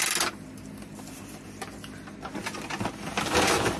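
Plastic Transformers Decepticon puppet toy's mechanism giving a short, rapid clicking rattle at the start as it is worked. Near the end comes a louder rustle and knock of it being handled and set down.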